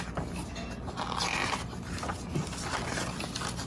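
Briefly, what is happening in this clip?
Paper instruction leaflet rustling and crinkling as it is unfolded and handled.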